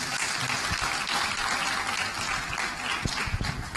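Audience applauding at the end of a speech: faint, scattered hand claps.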